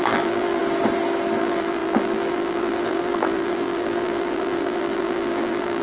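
A steady low electrical hum at one pitch, with a few faint clicks and taps from cable being handled, the first four within about three and a half seconds.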